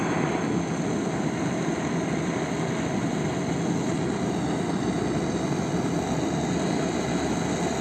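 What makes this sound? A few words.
gas torch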